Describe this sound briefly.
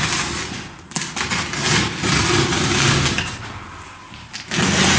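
Utility knife slicing through the tape on a cardboard parcel.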